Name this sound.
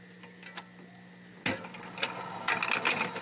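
record player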